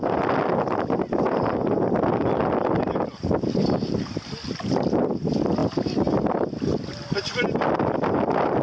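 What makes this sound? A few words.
wind noise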